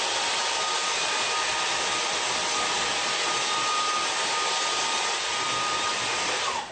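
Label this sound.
hair dryer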